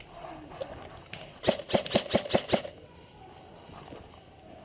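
A quick run of about six or seven sharp airsoft gun shots, about six a second, lasting a little over a second.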